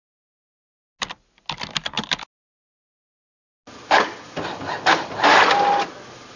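A short run of computer keyboard keystrokes, then a printer running: clicks and a mechanical whir as it feeds the printed sheet out into the tray. The printer part is the louder of the two.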